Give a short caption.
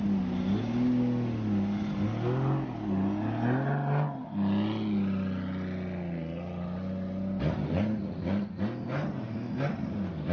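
A car engine being revved over and over, its pitch rising and falling in repeated blips.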